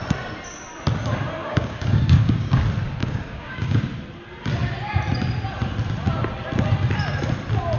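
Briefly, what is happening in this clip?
Indoor soccer play on artificial turf: a ball being kicked and bouncing, with sharp knocks off the boards, and players' shouts and calls.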